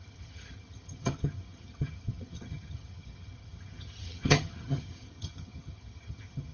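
Light scattered clicks and knocks of an Aiwa AD-F410 cassette deck's metal transport mechanism being handled as a drive belt is worked onto its flywheel, the sharpest knock about four and a half seconds in.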